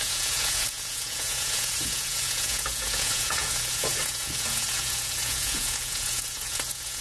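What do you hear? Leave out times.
Pork chops sizzling steadily in hot fat in a frying pan, with occasional light scrapes and clicks as a fork and knife move them around in the pan.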